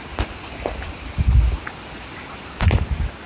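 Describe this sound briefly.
Footsteps on paving stones mixed with handling noise: scattered sharp clicks and a few soft low thumps, over faint background hiss.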